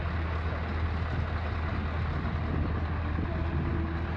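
Steady low drone of an idling diesel truck engine over a general outdoor noise haze.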